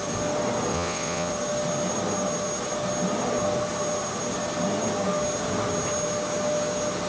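Upright vacuum cleaner running steadily while it is used to hoover the floor: a constant rush of air under a high, even motor whine.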